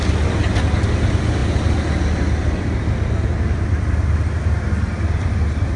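Steady low rumble of car engines running, with a few faint clicks near the start.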